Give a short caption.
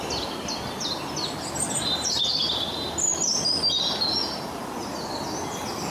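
Wild birds singing and chirping, many short calls and trills overlapping.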